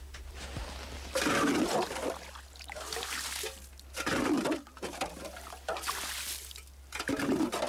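Water splashing and pouring in several short bursts, as a can is dipped into a waterhole in the snow and emptied into buckets.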